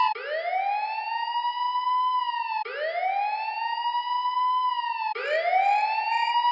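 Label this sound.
police siren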